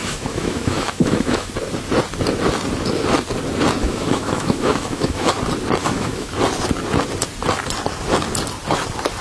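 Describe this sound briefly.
A person crunching and chewing chunks of ice, close to the microphone: many irregular, crisp crunches.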